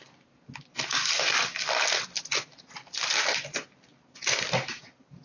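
Hockey card pack being torn open, its wrapper crinkling and the cards rustling, in several short bursts.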